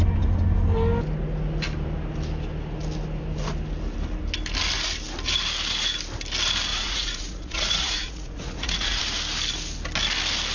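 Gravel base being scraped with a hand tool in repeated gritty strokes, about one a second, starting about four and a half seconds in. A low hum stops about half a second in.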